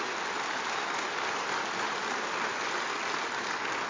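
A large seated audience applauding, a steady, even clapping that holds at one level.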